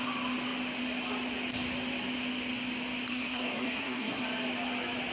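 Steady hum and hiss of an indoor sports arena's room noise, with two brief sharp clicks about two and three seconds in.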